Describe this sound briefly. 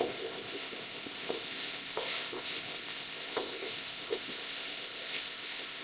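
Shredded cabbage, carrot and green capsicum sizzling in hot oil in a frying pan, with a spatula stirring and scraping through them.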